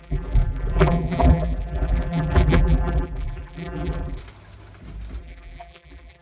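A broom brushing and scraping across a floor crowded with young grasshoppers. The rustling strokes are loudest in the first three seconds and die away after about four and a half.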